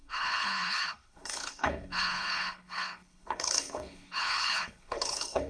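A person breathing heavily close to the microphone, about four long breaths in a row roughly a second and a half apart.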